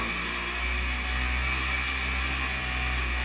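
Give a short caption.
Kawasaki 750 two-stroke jet-ski engine of a jet boat, revving up and down again and again as the boat works up through rapids, over a steady rush of water.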